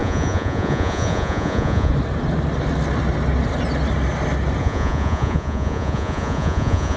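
Large crawler bulldozer working, its diesel engine running steadily with a heavy low rumble as it moves on its tracks.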